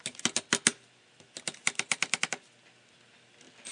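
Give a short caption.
Cordless drill-driver driving small screws into brass hinges on wooden boards.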